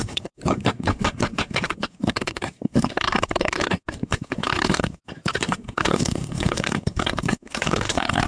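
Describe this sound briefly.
Knife and spoon work on a raw pumpkin over a plastic cutting board: scattered scrapes and cuts with a few sharp knocks in the first part, a quiet spell.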